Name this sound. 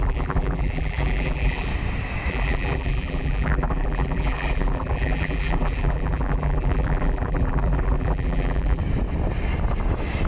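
passenger train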